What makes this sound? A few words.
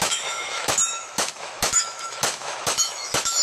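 gunfire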